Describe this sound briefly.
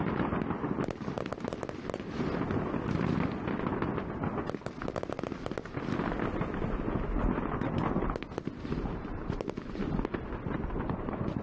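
Fireworks display: aerial shells bursting in quick, irregular succession, with many sharp bangs and crackling over a continuous rumble.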